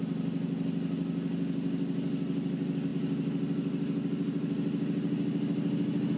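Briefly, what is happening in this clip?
Cummins ISX diesel of a Western Star truck on its Jake (compression) engine brake, giving a loud, steady, rapid-fire bark heard from inside the cab.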